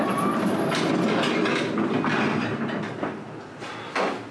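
Footsteps and rustling as people step into an old elevator car, with a sharp knock about four seconds in.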